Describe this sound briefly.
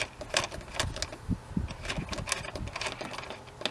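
Hand ratchet clicking as it backs out a 13 mm fan-shroud bolt. The clicks come in scattered strokes.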